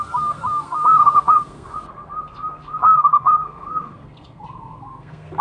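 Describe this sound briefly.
Zebra dove (perkutut) cooing.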